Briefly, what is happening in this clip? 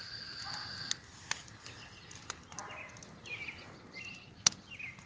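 Outdoor ambience of irregular sharp cracks and snaps, scattered through the whole stretch, over small birds chirping.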